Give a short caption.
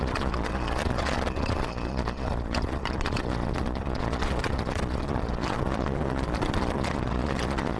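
Mountain bike ridden over a loose gravel track: tyres crunching and the bike rattling, a dense noise full of sharp clicks.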